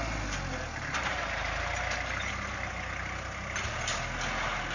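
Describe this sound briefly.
Kubota compact tractor's diesel engine running under a working load, revving up and settling back several times as the tractor maneuvers.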